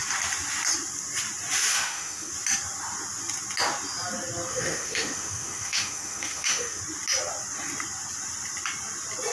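Short, irregular clicks and soft squelches, roughly one a second, as whipped cream is squeezed from a piping bag onto a handheld metal flower nail, over a faint steady high hiss.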